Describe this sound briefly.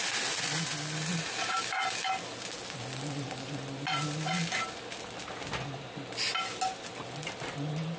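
Green onions sizzling in hot oil as they are tipped from a pan onto steamed lobster, with a spatula scraping and clicking against the pan.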